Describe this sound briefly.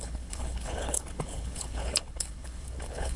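Close-miked wet chewing and biting of soft Swiss roll sponge cake.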